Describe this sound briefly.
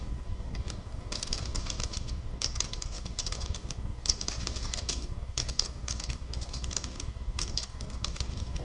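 Computer keyboard typing in quick runs of keystrokes with short pauses between.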